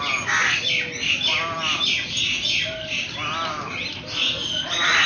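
Birds calling: a harsh call repeats about every two seconds over busy high chirping from smaller birds.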